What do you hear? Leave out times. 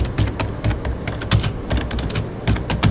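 Typing on a full-size computer keyboard: a continuous, irregular run of key clicks, coming in quicker flurries and sparser stretches.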